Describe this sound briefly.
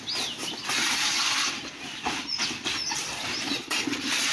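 Wet concrete tipped out of a metal bucket into plastic-lined wooden formwork.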